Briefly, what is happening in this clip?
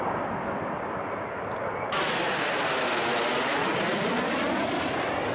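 Jet engine roar of a Sukhoi Su-22 flying low.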